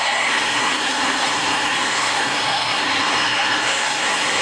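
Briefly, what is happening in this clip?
Stanley SB90 belt sander, turned upside down as a bench sander, spins up at its lowest speed setting. It runs with a steady motor whine and belt noise while a small wooden block is sanded on the belt.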